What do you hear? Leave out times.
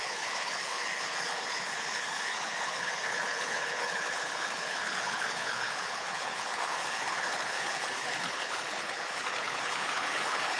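OO-gauge model trains running on the layout: the steady whir of small electric motors and the rattle of metal wheels on the track.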